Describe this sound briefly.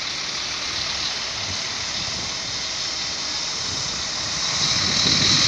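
A train rolling through the station.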